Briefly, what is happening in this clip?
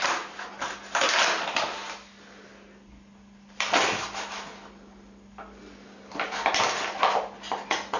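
A dog crunching and crackling an empty plastic bottle with its mouth and pushing it around on a hard floor, in repeated bursts.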